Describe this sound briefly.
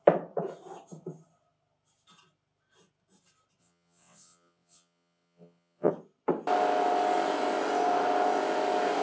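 A few light clicks and knocks.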